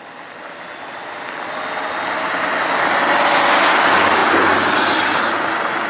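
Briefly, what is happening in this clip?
A car passing on a snow-covered road.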